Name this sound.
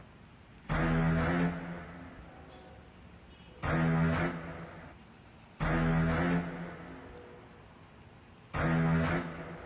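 snoring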